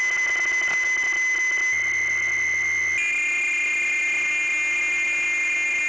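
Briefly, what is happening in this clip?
Shortwave receiver audio from a Yaesu FT-847 on the 20-metre digital-mode segment: several steady PSK31 and RTTY data tones at once.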